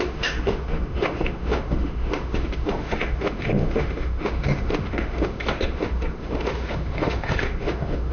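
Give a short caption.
Close-miked chewing of cooked gondre greens (Korean thistle), a run of many quick, wet mouth clicks and soft crunches.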